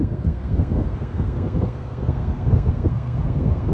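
Wind buffeting the microphone: an uneven low rumble that swells and dips.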